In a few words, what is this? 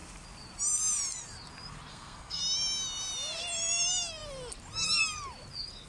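kitten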